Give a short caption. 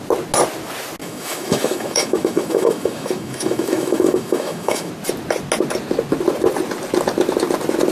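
Metal spoon stirring a thick batter in a ceramic bowl.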